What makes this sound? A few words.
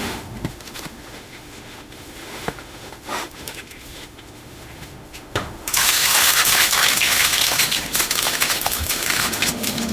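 running water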